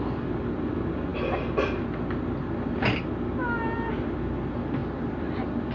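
Steady low hum of a window air conditioner, with a sharp click about two and a half seconds in and a short, high mewing call falling slightly in pitch about a second later.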